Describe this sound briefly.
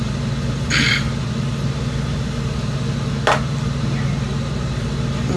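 A steady low mechanical hum runs throughout.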